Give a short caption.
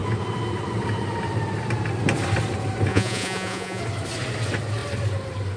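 Open electric shuttle cart driving along, its motor humming with a steady whine under wind buffeting the microphone.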